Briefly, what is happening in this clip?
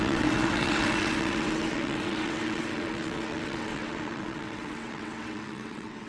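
Claas Jaguar forage harvester chopping maize with a tractor alongside: heavy diesel engines running steadily under load.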